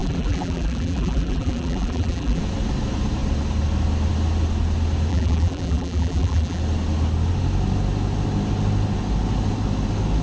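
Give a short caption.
Cessna 172SP's four-cylinder engine at low power during the landing flare, heard inside the cabin as a steady low drone over a hiss of airflow.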